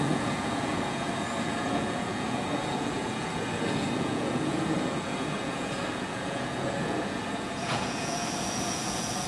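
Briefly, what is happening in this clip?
LMS Stanier Class 5 4-6-0 steam locomotive rolling slowly round a curve, its wheels rumbling on the rails with flange squeal.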